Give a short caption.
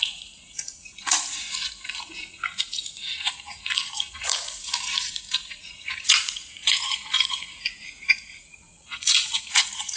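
Close-miked chewing and biting of deviled chicken drumstick.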